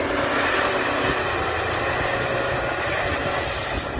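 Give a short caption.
Cat 320BL excavator's diesel engine and hydraulics working: the engine note rises and falls as it takes load, with a few sharp clunks.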